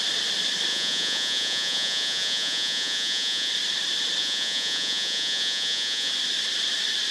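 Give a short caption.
Steady, high-pitched drone of a forest insect chorus.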